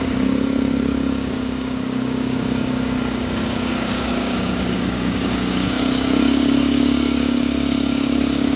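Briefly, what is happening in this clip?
Kuba Eland 200 quad bike's engine running while riding over a muddy dirt track.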